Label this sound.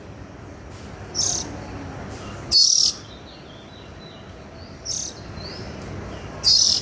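bird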